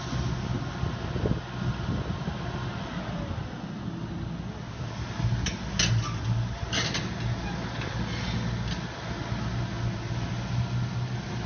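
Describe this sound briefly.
Long-reach demolition excavator's diesel engine running steadily while its grab breaks stone from a masonry gable.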